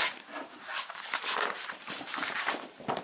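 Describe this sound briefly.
A folded paper board-game rulebook being unfolded and its pages turned by hand: irregular paper rustling.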